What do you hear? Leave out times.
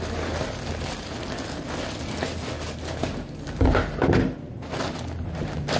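Plastic courier mailer bag crinkling and rustling as it is cut open with scissors and pulled apart.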